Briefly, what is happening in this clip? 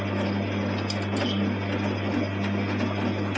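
Electrolux Time Manager front-loading washing machine running its wash cycle with no drum movement, its faulty state.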